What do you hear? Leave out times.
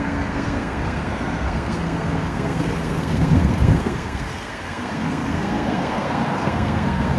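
City street traffic: a steady hum of car engines and tyres.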